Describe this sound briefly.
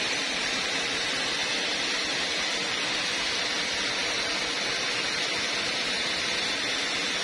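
Horizontal band sawmill running steadily, its blade cutting lengthwise through an old teak beam: a continuous loud whirring hiss with no pauses.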